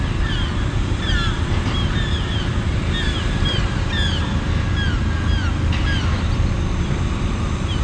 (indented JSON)
{
  "title": "Oliphant St, Poplar, London, UK - RHG #1",
  "date": "2018-01-11 15:10:00",
  "description": "Recorded with a pair of DPA 4060s and a Marantz PMD661.",
  "latitude": "51.51",
  "longitude": "-0.01",
  "altitude": "4",
  "timezone": "Europe/London"
}